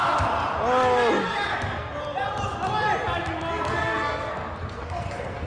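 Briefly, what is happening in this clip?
Basketball being dribbled on a hardwood gym floor, repeated bounces, with sneakers squeaking in short high chirps as players cut and move.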